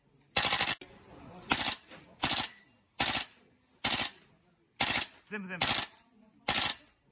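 GHK Mk18 gas blowback airsoft rifle running on CO2 with a heavy buffer, firing repeatedly: about ten sharp cracks of gas release and bolt cycling, spaced unevenly and a little under a second apart.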